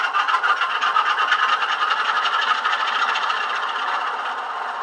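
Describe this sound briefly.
Class 47 diesel locomotive sound, a Sulzer engine, played by a model's DCC sound decoder through its small built-in speakers.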